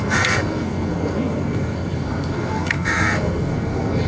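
A crow cawing twice, the calls about two and a half seconds apart, each short and raspy.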